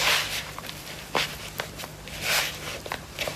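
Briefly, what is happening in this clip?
Fingers mixing and squeezing crumbly scone dough in a mixing bowl: faint, irregular soft rustling and squishing.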